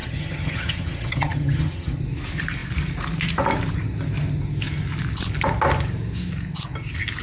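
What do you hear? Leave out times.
Spatula mixing raw prawns in a wet marinade in a ceramic bowl: soft wet squelching with scattered clicks and knocks against the bowl, over a low steady hum.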